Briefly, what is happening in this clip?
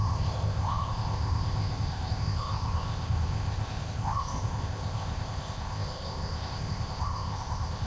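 Outdoor ambience.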